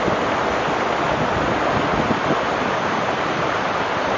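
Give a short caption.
Steady rushing of a rocky mountain stream running over stones.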